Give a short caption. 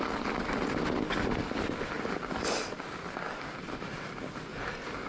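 Mountain bike rolling over packed snow: a steady crunching from the tyres, broken by scattered crackles and knocks.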